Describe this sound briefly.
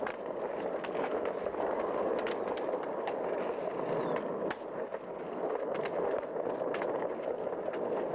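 Skateboard wheels rolling over concrete paving slabs and brick paving, a steady rough rumble with frequent irregular clicks as the wheels cross the joints.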